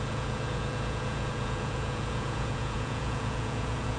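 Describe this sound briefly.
Zoomlion 70-metre truck-mounted concrete pump with its truck engine running steadily to drive the hydraulics while the boom unfolds. A steady low engine hum carries a steady higher whine above it.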